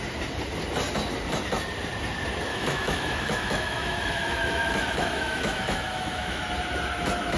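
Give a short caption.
JR Utsunomiya Line commuter electric train pulling into a station at moderate speed: its wheels beat out a long run of clacks over the rail joints.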